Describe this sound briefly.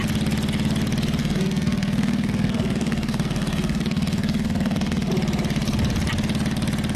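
Riding lawn mower engine running loud and steady.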